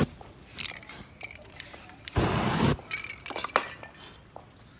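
Short hissing bursts from an aerosol spray-paint can: a brief one at the start and a longer one of about half a second a little past halfway. They are followed by light clinks and taps of metal spray cans on the board.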